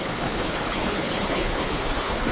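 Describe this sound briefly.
Thunderstorm.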